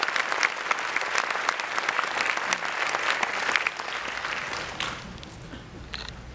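Audience applauding, many hands clapping at once, dying down about three and a half to four and a half seconds in.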